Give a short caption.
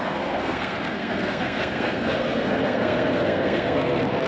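The twin turbofan engines of two F-15 fighter jets roaring loudly as the jets make a low flyby instead of landing and climb away.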